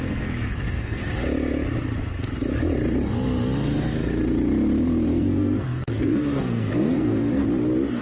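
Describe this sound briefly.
Dirt bike engine ridden hard on a dirt track, heard from on board: it revs up and drops back over and over as the rider opens and closes the throttle and shifts gears.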